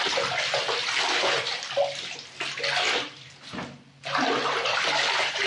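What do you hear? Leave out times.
Soapy water sloshing and splashing in a plastic washtub as clothes are scrubbed and wrung by hand and lifted out, water streaming off them.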